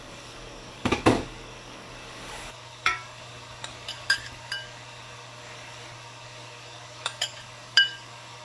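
About half a second in, a loud clatter of stainless steel cookware being handled. Then a spoon clinks against a ceramic sauce bowl and the clam shells as sauce is spooned over steamed clams: short ringing clinks in two clusters, the last one the loudest.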